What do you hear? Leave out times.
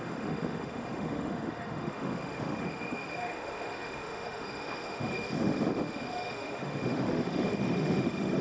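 A Tide light-rail car (a Siemens S70 tram) running on street track, its rolling noise swelling as it approaches.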